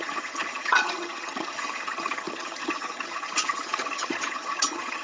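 Metal utensils knocking against metal cookware, with one sharp clank about half a second in that rings briefly, then a few lighter clinks over a low steady hiss.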